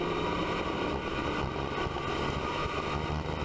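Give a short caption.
Dirt-track race car's engine at racing speed, heard from inside the cockpit. It runs loud and continuous, its note rising and falling as the driver gets on and off the throttle through the turns, over a steady rush of tyre and wind noise.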